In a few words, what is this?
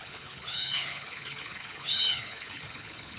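kitten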